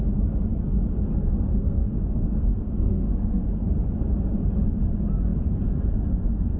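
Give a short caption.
Steady low rumble inside a Boeing 737-800's cabin during the landing roll, heard from a window seat over the wing with the ground spoilers deployed.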